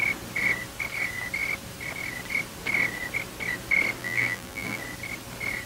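Crickets chirping at night: a steady run of short, high chirps, several a second, fairly faint.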